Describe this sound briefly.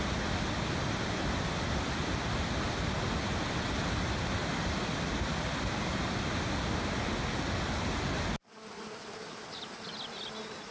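A large waterfall pouring, a loud, steady rush of water.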